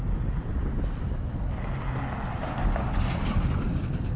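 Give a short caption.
City street traffic: a steady low engine rumble.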